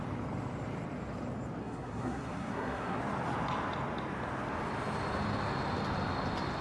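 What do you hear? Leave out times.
Street ambience: a steady wash of road traffic noise with a low rumble.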